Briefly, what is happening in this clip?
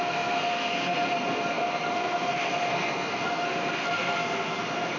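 Steady running noise of a vehicle.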